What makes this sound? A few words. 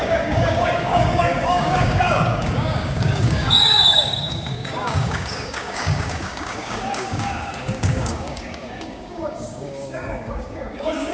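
buzzer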